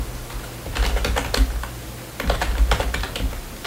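Typing on a computer keyboard: three quick runs of keystrokes, with short pauses between them.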